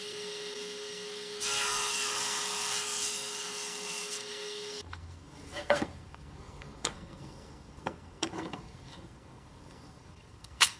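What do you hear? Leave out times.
Table saw running with a steady hum.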